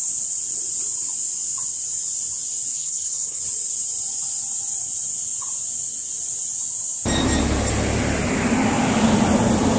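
Insects buzzing in a steady high-pitched chorus. About seven seconds in, a louder rumbling rush cuts in abruptly and swells, drowning out the buzzing.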